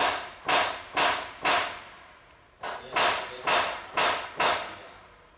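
Hammer blows during interior refitting work, struck about twice half a second in runs of four with a pause of about a second between runs, each blow loud, sharp and echoing briefly.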